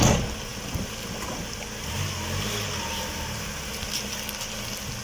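Ambulance van's engine running quietly, with one short, sharp knock about half a second in.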